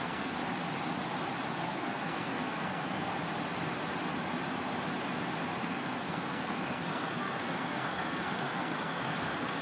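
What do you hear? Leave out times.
Steady rushing noise of airflow and engines on a Boeing 737-800 flight deck during the final climb towards cruise altitude.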